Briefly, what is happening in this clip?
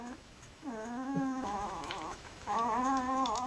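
American Collie puppies whining and mewling.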